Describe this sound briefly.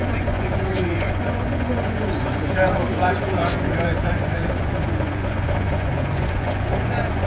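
A motor vehicle engine idling steadily, under the chatter of people talking, with a few brief clicks.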